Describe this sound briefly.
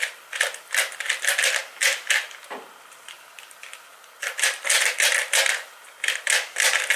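A 3x3 Rubik's cube being turned quickly by hand: fast runs of plastic clicks as the layers snap round, broken by short pauses.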